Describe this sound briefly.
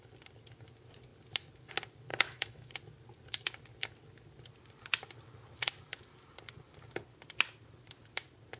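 Wood fire crackling in a wood stove: burning logs and embers giving off sharp, irregular pops and snaps over a low steady hum.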